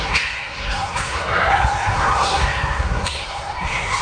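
Hissy audio-recorder noise with a few sharp clicks and a faint wavering tone, played back as a possible EVP, an indistinct sound that the investigators take for a spirit's answer.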